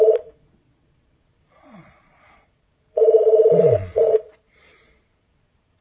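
Mobile phone ringing with a loud two-tone warbling ring in a long-then-short pattern, heard at the start and again about three seconds in. A man groans sleepily, with a falling groan as the second ring begins.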